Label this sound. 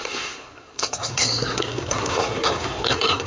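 frying pan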